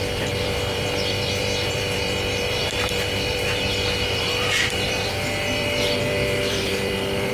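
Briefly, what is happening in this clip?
Background ambience.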